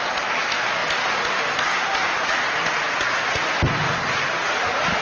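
Audience applauding: many hands clapping in a steady, dense patter, with a brief low thump about three and a half seconds in.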